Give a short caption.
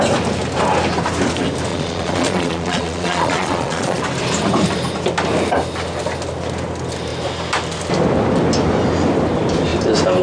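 Barn stall sounds: scattered knocks, clicks and rustles over a steady low hum.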